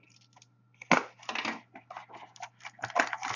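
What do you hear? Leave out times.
Wrapping being torn off and crinkled and a cardboard trading-card box being opened by hand, in three bursts of tearing and rustling.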